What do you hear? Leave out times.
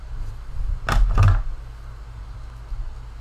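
Trading cards and packs being handled by hand: a few light clicks.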